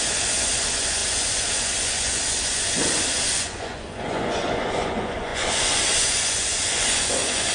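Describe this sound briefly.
Oxy-acetylene cutting torch blowing its cutting-oxygen jet through steel plate: a loud, steady hiss.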